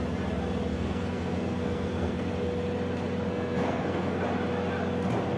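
Steady din of a lucha libre arena crowd over a constant low electrical hum, with one sharp thud about three and a half seconds in, typical of a wrestler hitting the ring.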